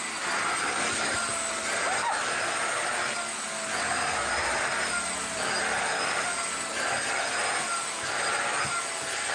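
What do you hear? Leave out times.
Cosy 2-in-1 handheld vacuum cleaner running with a steady high motor whine as its nozzle is stroked back and forth over a fabric sofa cushion.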